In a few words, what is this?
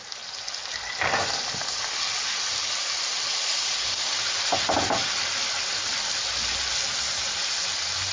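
frying food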